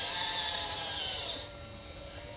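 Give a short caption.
Electric motors and hydraulic pump of a radio-controlled scale Liebherr LR 632 tracked loader whining in repeated bursts as the model drives and works its bucket, the pitch rising and falling with load, stopping briefly between moves.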